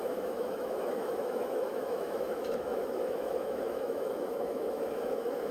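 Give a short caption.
Propane forge burner running with a steady, loud rushing hiss, the gas flame firing into a small firebrick forge.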